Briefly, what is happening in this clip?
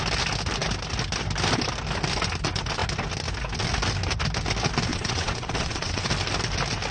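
Hail and heavy rain drumming on a car's roof and windshield, heard from inside the cabin of the moving car: a dense, steady clatter of countless impacts over the low rumble of the car on a wet road.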